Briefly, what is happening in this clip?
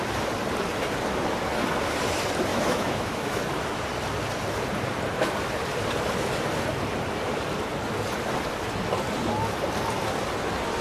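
Waves and surf rushing continuously, with wind buffeting the microphone and the low, steady hum of a boat engine underneath.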